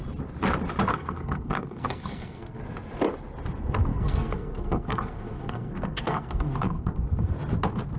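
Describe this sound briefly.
Scattered knocks and rattles of handling.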